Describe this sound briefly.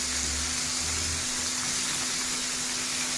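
Small whole fish sizzling steadily in hot oil in a frying pan, with a few faint taps of a metal spatula as more fish are laid in.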